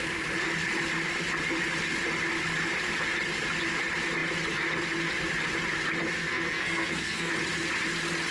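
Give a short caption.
Murphy Rebel amphibian floatplane's engine and propeller running steadily with wind and water noise as the plane taxis on the lake.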